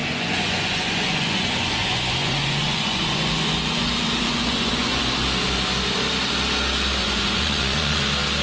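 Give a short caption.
Toyota Hilux 3.0 D-4D four-cylinder turbodiesel, fitted with a diesel/CNG dual-fuel kit, accelerating under load on a chassis dynamometer. The engine note and a whine rise steadily in pitch as engine speed climbs from about 1,200 to about 4,500 rpm.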